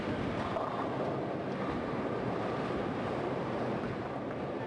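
Steady rumbling din of a busy bowling hall, with bowling balls rolling down the lanes and pins clattering on many lanes at once.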